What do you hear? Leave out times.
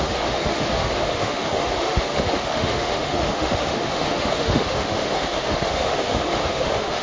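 River water rushing over a stony bed in shallow rapids: a steady noise of flowing water.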